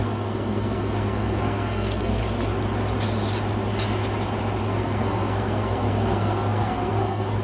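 A steady low mechanical hum, with a few faint light ticks between about two and four seconds in.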